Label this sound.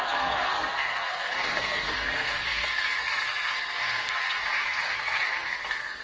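audience laughter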